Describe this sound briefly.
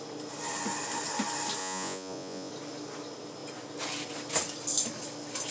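Soft kitchen handling noises of meatloaf ingredients being stirred in a bowl.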